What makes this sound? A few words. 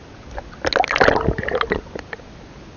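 water splash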